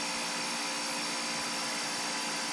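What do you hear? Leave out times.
A Bosch GBH 4-32 DFR 900 W rotary hammer drilling into a concrete block with a long spiral bit, running loud and steady.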